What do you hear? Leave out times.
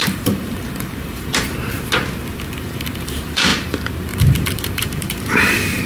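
Black plastic MC4 solar cable connectors, a male and a female half, handled and pushed together: a scatter of small sharp plastic clicks and taps.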